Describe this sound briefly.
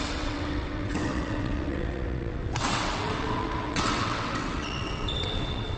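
Badminton rally.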